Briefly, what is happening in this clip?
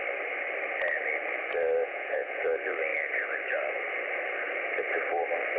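A distant amateur station's voice heard over shortwave single-sideband through an Icom 703 transceiver's speaker. The speech is thin and narrow-band, hard to make out, over a steady hiss of band noise.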